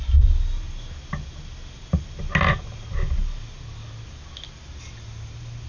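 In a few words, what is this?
drawing tools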